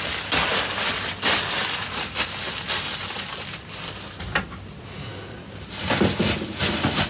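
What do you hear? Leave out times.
Thin clear plastic bag crinkling and rustling as it is handled and bunched up, in irregular bursts.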